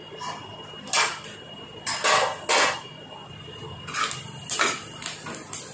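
Steel spatula scraping and knocking against a non-stick kadai, stirring cumin seeds into melted butter and oil: a handful of short clatters, the loudest about two seconds in.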